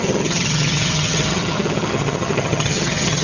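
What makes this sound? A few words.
minibike engine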